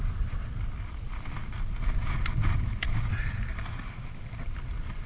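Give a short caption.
Shallow lake water lapping and sloshing.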